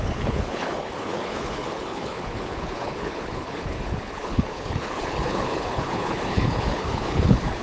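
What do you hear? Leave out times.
Sea waves washing and breaking against rocks, with wind buffeting the microphone in gusts.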